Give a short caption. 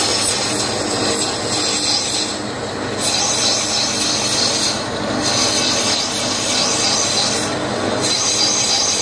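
Metal lathe cutting steel: the tool bit scrapes and squeals steadily against the turning workpiece, the high squeal dropping out briefly several times. The metal is very hard.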